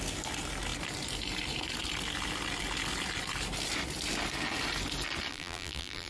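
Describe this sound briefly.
Water spraying from a garden hose onto potted plants and soil: a steady rushing hiss that grows louder at times as the stream strikes leaves and pots.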